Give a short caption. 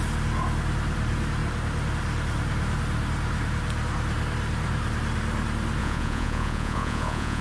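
A steady low motor-like hum.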